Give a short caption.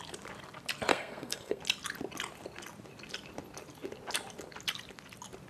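Close-miked eating of bakso meatballs in chilli sauce: biting and chewing, with a fork and knife clicking and scraping on the plate as the meatballs are cut.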